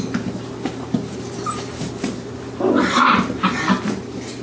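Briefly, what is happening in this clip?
Seven-week-old Chinook puppies play-fighting.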